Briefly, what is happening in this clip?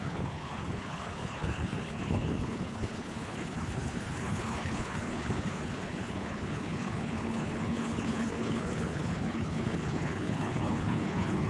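CC 206 diesel-electric locomotive hauling a passenger train, its low engine drone growing steadily louder as it approaches and comes alongside.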